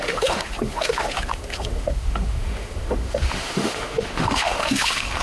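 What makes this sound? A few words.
water splashing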